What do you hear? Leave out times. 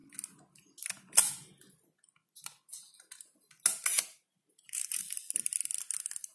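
Ricoh 500 G 35 mm rangefinder being loaded with film by hand.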